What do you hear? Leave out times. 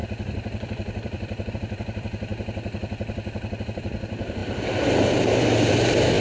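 ATV engine running at a steady, even pace as it rides along a dirt track.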